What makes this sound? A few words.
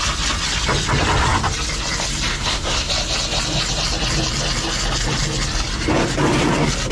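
hose spray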